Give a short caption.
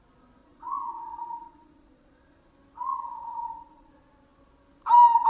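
White zebra dove (perkutut) cooing.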